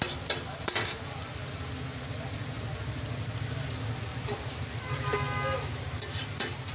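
Shami kebab patties and egg frying in oil on a flat iron griddle, a steady sizzle, with a few sharp clicks of a metal utensil against the griddle near the start and again near the end. A short pitched tone sounds a little past halfway.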